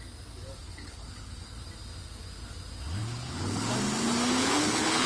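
Rock crawler's engine running at a low rumble, then revved hard about two and a half seconds in, its pitch climbing steeply and the sound getting much louder as it powers up the rocky hill.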